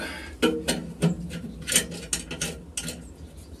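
Small metal clicks and scrapes from hand-fitting compression-fitting parts, a nut and olive, onto the gas pipework, with a brief mutter about a second in.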